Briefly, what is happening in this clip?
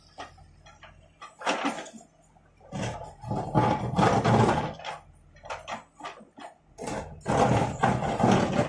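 Backhoe loader's diesel engine running steadily while its steel bucket digs through broken concrete and rubble: a few sharp, loud knocks of the bucket striking concrete, and longer stretches of rubble and soil scraping and clattering as the bucket drags and lifts.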